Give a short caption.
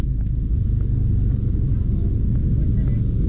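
Van engine running, heard from inside the cab as a steady low rumble.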